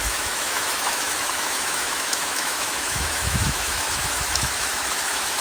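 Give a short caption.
Steady rain falling, an even hiss with scattered drip ticks. A few low rumbles come and go.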